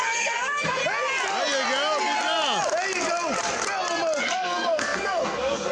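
Many voices shouting over one another at once, with pitches sweeping up and down: spectators and coaches yelling during a wrestling bout.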